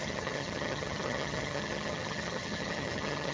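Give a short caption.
Car engine idling with its belt-driven air-conditioning compressor running, a steady high whine over the even engine noise. The owner takes the compressor noise for a sign that it is low on compressor oil.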